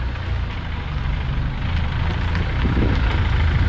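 Wind buffeting the microphone: a steady low rumble with a hiss over it, growing a little louder toward the end.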